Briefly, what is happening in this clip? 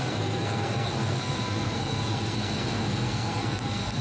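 Steady hum and low rumble of running industrial machinery, with a constant thin high whine over it.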